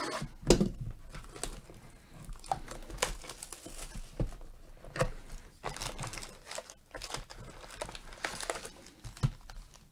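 Plastic shrink wrap being torn off a sealed trading-card hobby box and crumpled, in a run of irregular crinkles and crackles, loudest about half a second in, with a few light knocks of cardboard and packs being handled.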